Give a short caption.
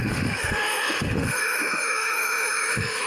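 Handheld angle grinder running with a steady high whine, its disc grinding steel.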